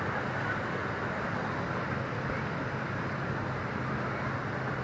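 Steady drone of a moving vehicle, engine hum under road noise, even throughout.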